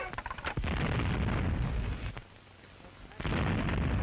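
Anti-aircraft guns firing: a few sharp cracks, then two heavy rumbling blasts, the first about a second in and the second about two seconds later.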